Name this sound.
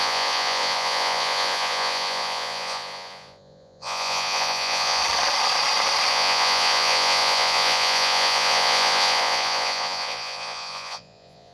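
RC tank gearbox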